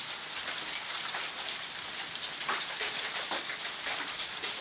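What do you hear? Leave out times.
Heavy rain mixed with small hail pelting a shingled roof and wet pavement: a steady hiss of rain with many scattered sharp clicks of hailstones striking.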